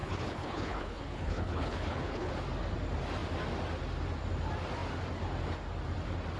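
Rushing, churning water of a large river passenger launch's bow wave and wake as it passes close by, over a steady low engine hum, with wind buffeting the microphone.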